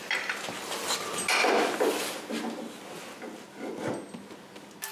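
Metal clanks and scrapes of a steel tow-ball hitch and its bolts being handled and fitted against a steel frame mount, with a louder clunk about one and a half seconds in.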